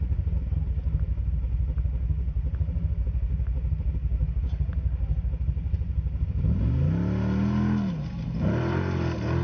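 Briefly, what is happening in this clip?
A steady low rumble for the first part.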